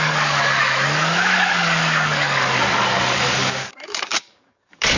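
A hatchback's engine running hard while its tyres spin and slip on ice, its note rising briefly about a second in. It cuts off about four seconds in, and a short loud burst follows near the end.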